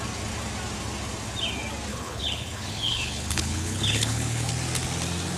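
Outdoor street ambience: a motor vehicle's engine hum that swells and then holds through the middle, while a bird chirps repeatedly about once a second. A few light, sharp clicks are scattered through it.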